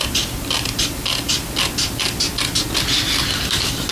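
Scissors snipping through patterned paper in short, quick cuts, about four a second, trimming it along the edge of an envelope flap. One snip near the end is sharper than the rest.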